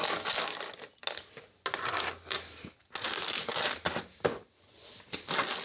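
Loose plastic Lego bricks clattering and clicking against each other and the tabletop as a hand rummages through a pile, in several short spells.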